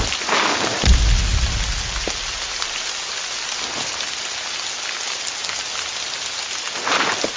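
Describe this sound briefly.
Steady rain hiss broken by repeated sharp cracks and heavy low booms, in two clusters with a quieter stretch of rain between them.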